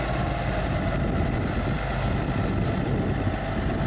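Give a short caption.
Claas Lexion 530 combine harvester running, a steady loud machine drone.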